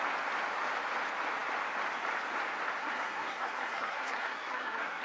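Large theatre audience applauding, a dense, steady clapping that eases off slightly toward the end.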